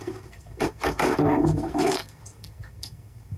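Scratching and scraping as a kitten is handled onto a plastic scale tray, its claws and the handling rustling for about two seconds. After that, only a few faint ticks.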